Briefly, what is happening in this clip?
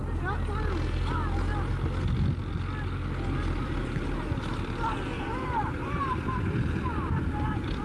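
Outdoor ambience: a steady low drone, with many short rising-and-falling chirps and some voices over it.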